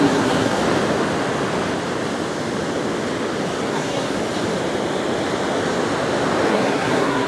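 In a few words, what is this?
ocean waves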